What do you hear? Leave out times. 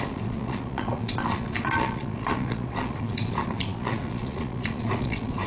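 A person chewing food close to the microphone, with many small wet mouth clicks, while a spoon clinks and scrapes against the bowls.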